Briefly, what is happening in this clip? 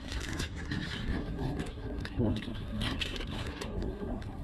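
Rumbling wind noise on a bike-mounted action camera's microphone, with frequent light clicks and rattles, as from a bicycle being ridden.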